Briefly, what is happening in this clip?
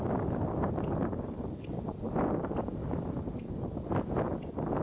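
Wind buffeting the microphone in strong, uneven gusts, loud and low-pitched throughout.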